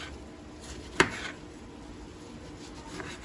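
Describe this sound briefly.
Kitchen knife slicing through a tomato on a plastic cutting board.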